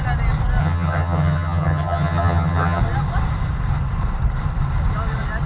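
Background chatter of several people talking at once, no one voice clear, over a steady low rumble.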